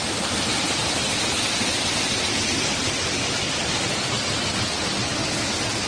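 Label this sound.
waterfall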